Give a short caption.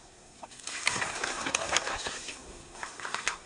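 Paper pages of building-instruction booklets being turned and pressed flat by hand: paper rustling and rubbing.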